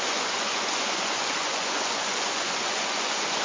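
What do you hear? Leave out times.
Small rocky stream running over and between boulders: a steady, even rush of water.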